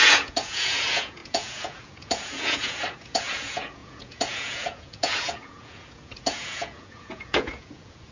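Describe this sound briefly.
Steam-generator iron pressing a cotton pillowcase: a run of short noisy strokes, about seven of them, as the iron is pushed over the cloth.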